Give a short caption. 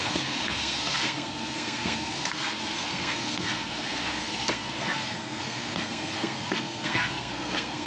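Bitter melon rings and onions sizzling in hot oil in a frying pan, stirred with a spatula that scrapes and knocks against the pan at irregular moments.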